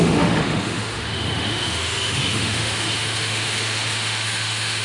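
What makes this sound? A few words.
factory ambience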